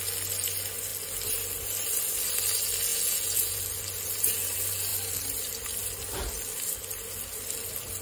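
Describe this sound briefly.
Steel pot of shrimp broth simmering on a stove burner: a steady watery bubbling hiss over a constant low hum.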